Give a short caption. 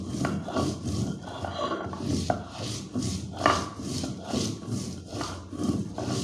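Dried red chillies being crushed on a sil-batta: a cylindrical grinding stone rolled and rubbed back and forth over a flat pitted stone slab in quick, regular scraping strokes. A couple of knocks come first.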